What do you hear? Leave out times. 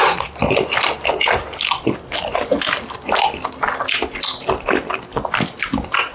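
Close-up eating sounds of a person having sashimi cold noodles (hoe-naengmyeon).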